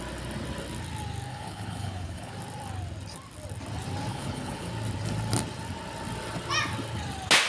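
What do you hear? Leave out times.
Motorcycle engine running as it rides along a rough concrete lane, its pitch dipping and picking up again several times as the throttle eases and opens. A few sharp knocks are heard along the way.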